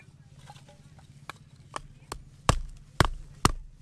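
Small hatchet chopping and splitting firewood into kindling: a run of sharp wooden knocks, light at first, then several hard strikes about two a second in the second half.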